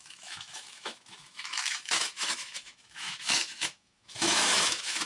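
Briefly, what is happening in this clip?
Plastic cling wrap being torn and crinkled as it is wrapped tightly around a sandwich: irregular rustling in short bursts.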